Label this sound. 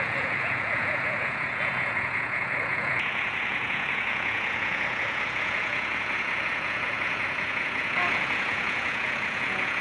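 vehicle horn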